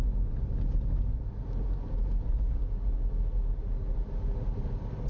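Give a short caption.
Mini hatchback driving at town speed: a steady low rumble of engine and road noise.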